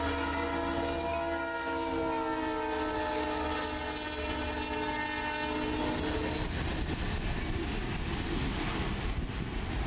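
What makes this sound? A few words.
train horn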